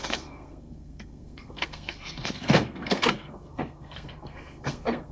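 A few soft, irregular knocks and clicks of an interior door being handled.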